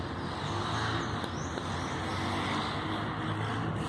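Steady distant engine rumble, slowly growing louder, with a low hum running under it.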